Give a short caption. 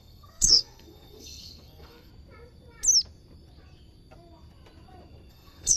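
White-eye (pleci) calling.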